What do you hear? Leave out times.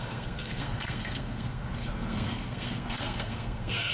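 Small clicks and scrapes of screwdrivers prying at the release tab of a rear ABS wheel-speed sensor's electrical connector.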